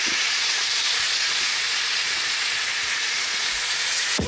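Two steaks sizzling steadily as they sear on a hot flat griddle, their fat rendering. A single knock comes near the end.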